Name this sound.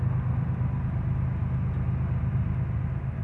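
train horn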